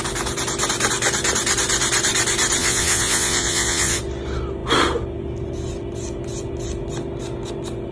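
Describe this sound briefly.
Sandpaper rubbed by hand in rapid back-and-forth strokes over a wooden guitar headstock and its freshly glued abalone inlay, scuffing the glue down flush.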